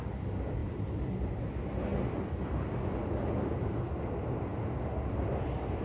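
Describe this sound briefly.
Keio 8000 series electric train with a Hitachi SiC-VVVF inverter, accelerating: the traction motor whine rises in pitch over a loud rumble.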